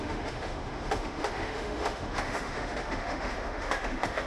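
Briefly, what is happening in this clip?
Carriages of a damaged S8 diesel multiple-unit set, hauled by a locomotive, rolling past.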